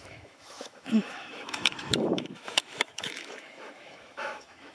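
A Siberian husky panting, mixed with scattered clicks and rustling from handling close to the microphone.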